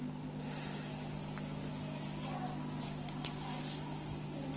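A steady low mechanical hum holding two constant tones, with one brief sharp click about three and a half seconds in.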